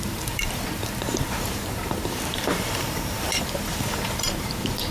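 Cutlery clinking on dinner plates: a few sharp, irregular clinks, the loudest about half a second in, over a faint low room hum.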